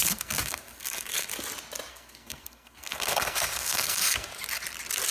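Clear plastic packaging bags crinkling in irregular bursts as they are handled and opened, with a quieter lull about two and a half seconds in.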